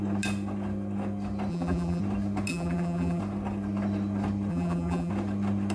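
Midea front-loading washing machine tumbling a load of clothes in its wash cycle: a steady low motor hum. Two sharp clicks sound about half a second and nearly two and a half seconds in.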